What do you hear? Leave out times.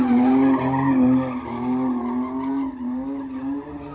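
A car doing donuts: its engine is held at high revs with the pitch wavering slightly, and its tyres squeal and skid on the pavement.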